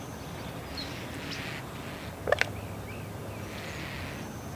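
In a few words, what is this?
raven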